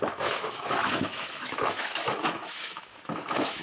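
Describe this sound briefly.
Dry leaves crackling and rustling in a plastic tub as a dog steps and noses through them, in irregular crunches.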